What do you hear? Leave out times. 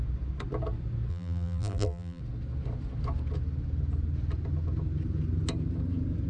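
A steady low rumble, with scattered light clicks and taps of a screwdriver and wires being handled in an air conditioner's electrical compartment.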